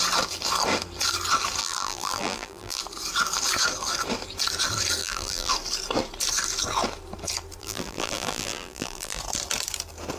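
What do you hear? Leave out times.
Bites into a block of soft, snow-like ice dusted with matcha powder: repeated crunching and chewing.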